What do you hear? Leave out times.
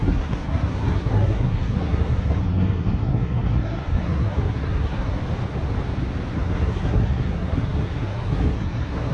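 Wind buffeting a GoPro's microphone as a steady low rumble while riding a bicycle along the shore, with surf breaking on the beach beneath it.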